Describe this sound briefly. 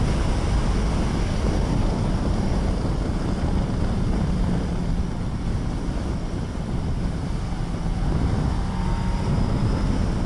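Heavy wind noise on the microphone over a Suzuki B-King motorcycle's 1340 cc inline-four cruising at highway speed. A steady low engine drone runs under the wind.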